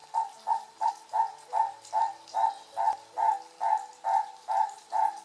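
Turaco calling: a long series of short, evenly spaced calls, about three a second, keeping up a steady rhythm.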